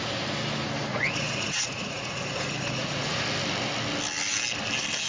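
Foredom rotary tool with an abrasive cutoff wheel: a rising whine about a second in as it spins up, then steady running, and near the end a louder, harsher grinding as the wheel cuts into the steel trigger guard of an AK receiver.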